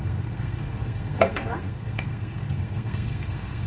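Canned chopped tomatoes poured over lamb shanks in an enamelled cast-iron braiser and stirred in with a wooden spatula, the hot pan sizzling, over a steady low hum.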